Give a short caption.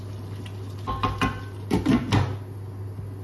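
A few light knocks of a wooden spoon against a cooking pot.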